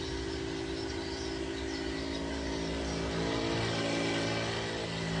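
Electric knapsack sprayer's pump motor running with a steady hum over the hiss of the spray. About three seconds in, its note shifts and grows a little louder. The pump has just been repaired by modifying the motor's bearing mount, and the spray is now strong again.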